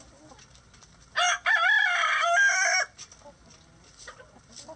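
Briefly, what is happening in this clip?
A flock of chickens feeding: hens clucking softly.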